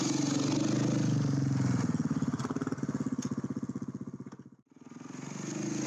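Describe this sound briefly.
1986 Honda FourTrax 350 ATV's single-cylinder four-stroke engine running and revving, its pitch climbing and dropping again and again as the machine accelerates and shifts while riding.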